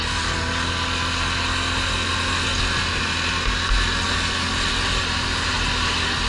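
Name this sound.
ATV engine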